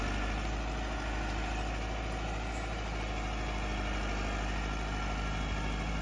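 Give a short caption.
Massey Ferguson 385's four-cylinder diesel engine running steadily at a low, even speed, with the tractor hitched to a loaded sugarcane trolley.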